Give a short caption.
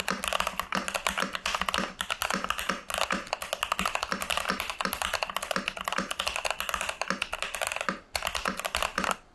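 Typing on a stock Keychron V1 mechanical keyboard with pre-lubed Gateron Phantom Red linear switches, Keychron Cherry-profile PBT doubleshot keycaps and stock stabilizers: fast continuous keystrokes with a muted sound, broken by a few brief pauses.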